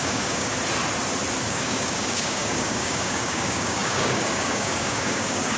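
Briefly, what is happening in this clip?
Steady, loud rushing noise with no distinct strikes or machine rhythm, typical of a construction site's background din of air movement or blowers.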